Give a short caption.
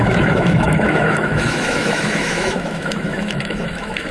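Scuba diver breathing through a regulator underwater.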